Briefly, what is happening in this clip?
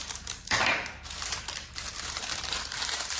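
Plastic packaging and bubble wrap crinkling and rustling as they are unwrapped by hand, in irregular bursts.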